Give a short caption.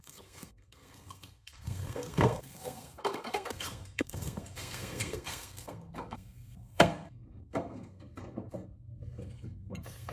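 Unboxing sounds: cardboard shipping boxes being opened and handled, with packaging rustling and crinkling and irregular knocks and clatters of hard plastic items.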